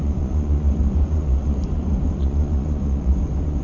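Steady low rumble with a soft hiss of background noise, with two faint ticks around the middle.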